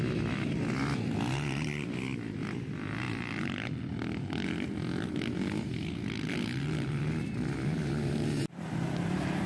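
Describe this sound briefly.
Racing ATV (quad) engines revving hard and passing by, their pitch climbing and falling again and again as the riders accelerate and back off, with at least two quads running at once.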